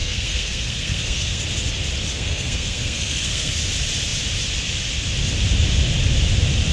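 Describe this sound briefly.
A huge flock of wild budgerigars calling all at once: a dense, unbroken high chatter from thousands of birds.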